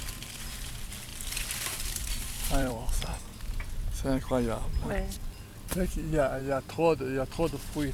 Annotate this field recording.
Espace culturel Assens, Apfelernte an sehr sehr altem Baum